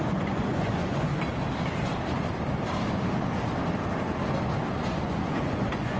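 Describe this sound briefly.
A freight train's cars rolling steadily past on steel wheels, a constant rail noise with scattered sharp clicks. The cars are boxcars and centerbeam flatcars.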